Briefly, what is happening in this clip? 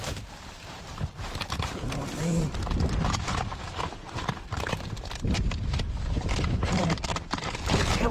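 Rubbish being rummaged through by hand in a dumpster: plastic garbage bags and cardboard rustling and shifting, with irregular thunks and clatters as items are moved.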